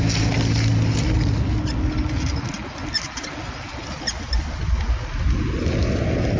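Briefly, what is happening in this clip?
E-bike riding over parking-lot asphalt: tyre and rolling noise with small clicks and rattles from the bike.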